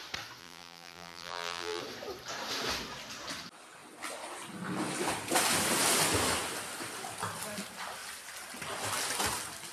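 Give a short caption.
Water splashing in a busy swimming pool.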